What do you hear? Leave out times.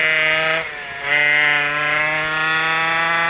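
Twin McCulloch 5.3 cubic-inch two-stroke converted chainsaw engines driving a vintage rear-engine race kart at speed, the pitch climbing as they wind up and dropping each time the throttle comes off for a corner.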